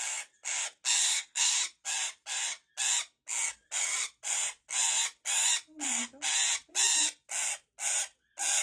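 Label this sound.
lorikeet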